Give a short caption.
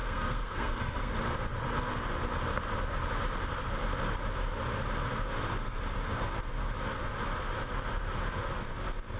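Motorcycle engine running under way, its pitch drifting up and down with the throttle, under heavy wind noise on the microphone.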